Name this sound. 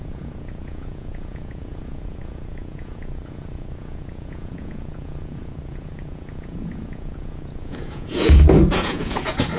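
handling noise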